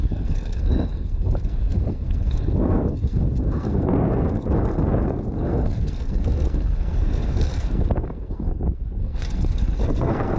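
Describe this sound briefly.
Heavy wind noise on a GoPro's microphone while a downhill mountain bike runs fast over a loose gravel trail, with tyre crunch and the bike rattling over the bumps throughout.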